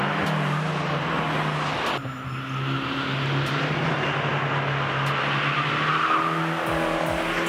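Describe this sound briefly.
Small turbocharged four-cylinder hot hatchbacks, a Fiat 500 Abarth and a Ford Fiesta ST, driving a winding road with a steady engine note over road and wind noise.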